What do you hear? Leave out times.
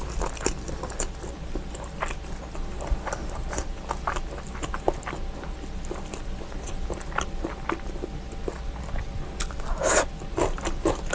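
Close-miked chewing of a mouthful of fried chicken, with many small crunches and sharp mouth clicks.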